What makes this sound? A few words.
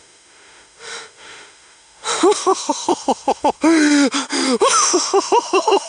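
laughter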